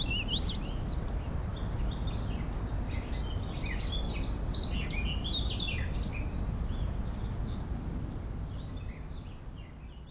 Brightling Down, East Sussex - Blackcap, Willow Warbler
Tascam DR-05 internal mic with wind muff.
Robertsbridge, UK, 16 April 2017